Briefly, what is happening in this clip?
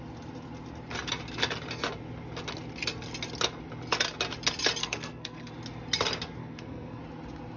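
Brass drawer knobs clinking and knocking against an enamelled cast-iron pot in irregular clusters as they are stirred with a spatula in a hot vinegar-and-flour cleaning bath, over a steady low hum.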